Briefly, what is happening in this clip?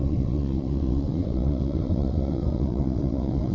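Steady low rumble of a Boeing 737 airliner's jet engines and rushing airflow, heard from inside the passenger cabin during the climb after takeoff.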